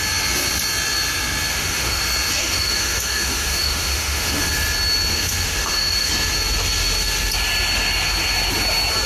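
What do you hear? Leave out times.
Union Pacific Big Boy 4014, a 4-8-8-4 articulated steam locomotive, working slowly past while pushing a stalled freight train up the grade.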